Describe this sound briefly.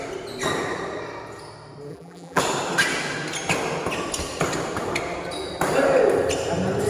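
A shuttlecock is struck back and forth with badminton rackets during a doubles rally, making sharp hits at irregular intervals that echo in a large hall.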